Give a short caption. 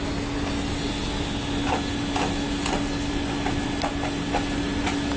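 Steady machinery noise with a constant low hum, broken by frequent irregular clicks and knocks.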